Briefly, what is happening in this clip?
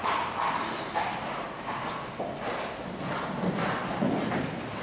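A horse cantering and jumping on sand arena footing, its hoofbeats in a steady run of dull knocks.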